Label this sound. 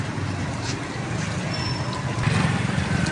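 traffic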